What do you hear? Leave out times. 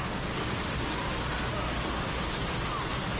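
Steady rush of an indoor artificial waterfall splashing into a large aquarium pool, with faint voices under it.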